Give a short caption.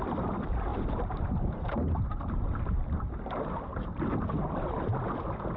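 Water splashing and rushing along the hull of a one-person outrigger canoe as it is paddled with steady strokes, the paddle blade entering and pulling through the water, with wind rumbling on the microphone.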